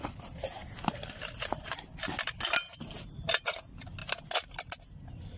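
Handling noise as a cup is worked out of a fabric pouch: a run of short, scratchy rustles and light clicks, thickest in the middle.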